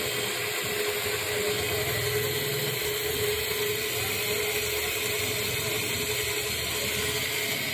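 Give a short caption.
Bench drill press running with a steady hum, its bit drilling into the bushing bore of a motorcycle engine-support bracket held up by hand.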